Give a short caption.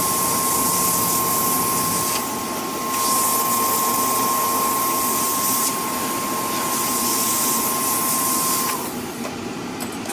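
A blower motor whines up to a steady high pitch over a loud hiss of blowing air that briefly dips a few times.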